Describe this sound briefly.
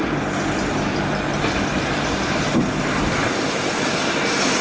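A train passing over the level crossing.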